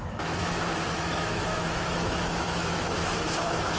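Demolition machinery running: a steady engine hum under a broad wash of noise, muffled for the first half-second.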